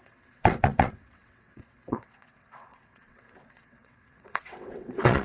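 A spoon stirring rice in a ceramic-coated pan, clacking against the pan in a quick cluster of knocks about half a second in, then a few single knocks, the loudest near the end.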